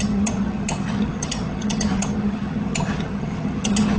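Computer keyboard keys and mouse buttons clicking in scattered, irregular taps, about a dozen in all, over a steady low hum.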